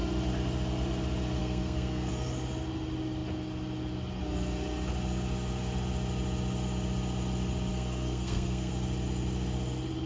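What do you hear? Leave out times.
Kubota KX080-4 excavator's diesel engine running steadily while the boom and arm are moved hydraulically, the engine note swelling and easing slightly under load.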